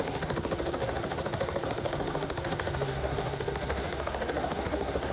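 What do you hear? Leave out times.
Helicopter engine and rotor running steadily, a dense mechanical din over a low drone.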